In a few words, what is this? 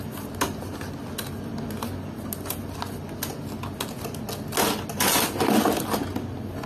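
laptop keyboard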